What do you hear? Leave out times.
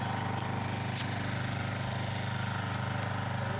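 An engine running steadily at a constant speed: a low drone with a fast, even pulse.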